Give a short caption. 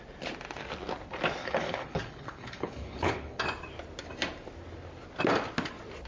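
A 20 x 2.40 bicycle tyre being worked onto a spoked wheel's rim by hand: irregular sharp clicks and knocks as the tyre and wheel are handled and the bead is pushed over the rim edge, over low rubbing and rustling.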